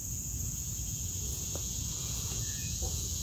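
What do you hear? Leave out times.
Steady high-pitched insect chorus, with a low rumble underneath and a couple of faint soft knocks.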